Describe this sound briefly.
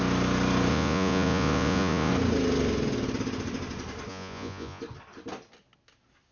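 Husqvarna 1830HV snowblower's 414 cc single-cylinder engine running steadily.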